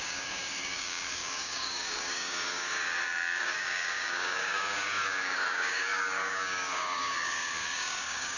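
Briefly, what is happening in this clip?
Electric angle grinder cutting through a steel T-iron roof girder.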